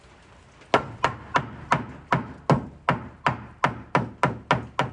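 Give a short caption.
Hammer striking wood: a few blows, a short pause.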